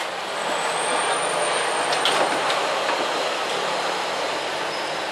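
Steady rushing background noise with no calls or voices. A faint, thin, high whistle starts about half a second in and lasts about two seconds, and there is one sharp click.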